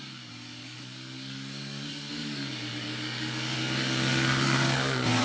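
Two small dirt bikes, an Aprilia RX 125 and a Suzuki DR-Z, accelerating flat out in a drag race, shifting up about one and a half and two and a half seconds in. They grow steadily louder as they approach, and the pitch drops sharply near the end as they pass by.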